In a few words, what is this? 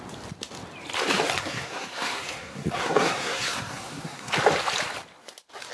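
fish splashing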